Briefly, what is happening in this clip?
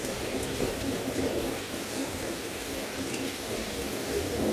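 Heavy rain falling steadily through a long roll of thunder.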